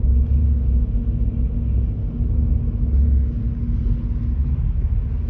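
Steady low rumble with a continuous hum underneath and a faint hiss, unchanging throughout.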